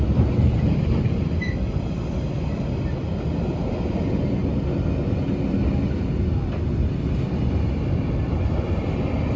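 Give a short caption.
Freight train rolling past, its wagons rumbling steadily over the rails with a high wheel squeal ringing above the noise.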